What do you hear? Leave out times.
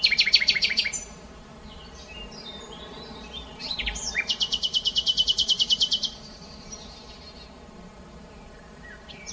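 Songbirds singing in woodland.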